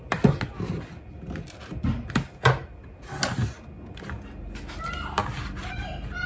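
A metal ruler and a marker handled on a sheet of cereal-box cardboard lying on a table: a string of light clacks and taps as the ruler is set down and shifted, and the marker drawn along its edge. Some faint squeaky tones come in near the end.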